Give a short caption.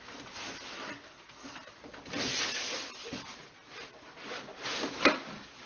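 A cardboard box being opened and handled.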